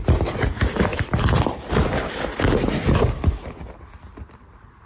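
Nylon rain cover with a clear plastic window rustling and crinkling as it is unfolded and handled, in irregular scuffs that die away after about three and a half seconds.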